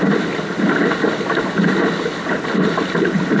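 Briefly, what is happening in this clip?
Water rushing and slapping against the hull of a small sailing dinghy under way through chop, with irregular splashes and spray.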